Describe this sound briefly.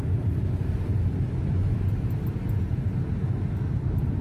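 Steady low rumble of a car driving along a city street, heard from inside the cabin: engine and tyre noise.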